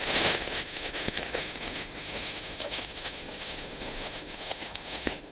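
Fabric stuff sack crinkling and rustling as it is handled and packed into a backpack by hand, with small irregular crackles; it dies down near the end.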